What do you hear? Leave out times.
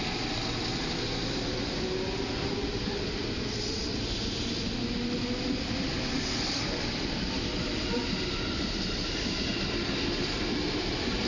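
KRL Commuter Line electric multiple-unit train pulling out of the station and running past close by. Its motors whine upward in pitch as it gathers speed, over a steady rumble of wheels on rail.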